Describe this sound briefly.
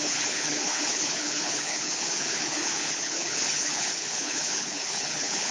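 Wood hammer mill grinding wood into sawdust with its centrifugal blower fan conveying the dust through ducting to the cyclone: a loud, steady rushing machine noise with a hum underneath.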